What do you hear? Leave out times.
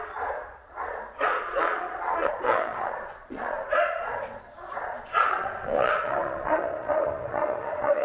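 Many kennel dogs barking at once, their barks overlapping into a continuous din with no pauses.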